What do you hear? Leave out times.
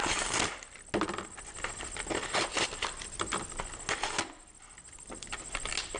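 Cardboard and clear plastic blister packaging being pulled and worked open by hand: irregular sharp snaps and crackles with rustling in between.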